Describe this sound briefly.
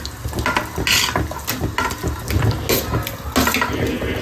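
Metal spatula scraping wet marinated chicken off a steel plate into a pan, a series of irregular scrapes and clinks of metal on metal.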